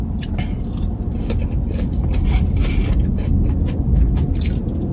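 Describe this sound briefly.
Close-up chewing of fried cauliflower bites, many small crunching clicks from the mouth, over a low steady hum.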